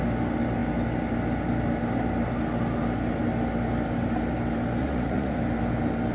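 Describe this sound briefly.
Aquarium pump running with a steady low electrical hum and buzz, over a light hiss.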